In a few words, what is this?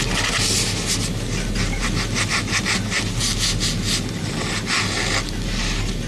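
scratching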